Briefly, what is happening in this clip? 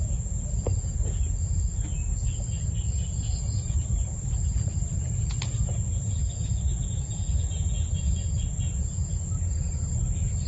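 Insects calling: a steady high-pitched trill.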